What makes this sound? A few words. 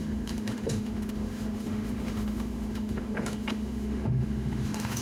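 knife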